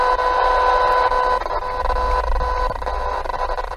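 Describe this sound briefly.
Pobnze F170 portable radio's speaker on shortwave while tuning around the 14 MHz band: a steady whine of interference tones over static hiss, with no station coming through.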